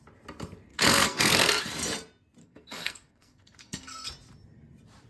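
Cordless power tool running on a lawn mower's blade bolt, zipping it loose in a burst of about a second, then a shorter burst, with a sharp metallic click about three and a half seconds in as the bolt and blade come off.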